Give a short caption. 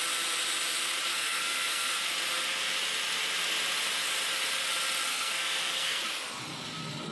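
Steel sleeve in a metal vise being worked: a few light ticks of marking out.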